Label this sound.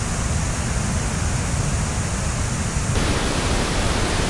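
pink noise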